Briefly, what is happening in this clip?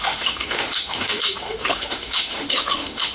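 Close-up eating sounds: a person chewing boneless chicken feet in red chili oil, with a steady run of short wet smacks and clicks from the mouth.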